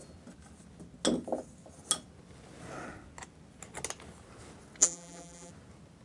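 Scattered clicks and light knocks of tools and small hardware being handled while a wooden shelf bracket is fitted, with a few loud sharp ones between about one and five seconds in.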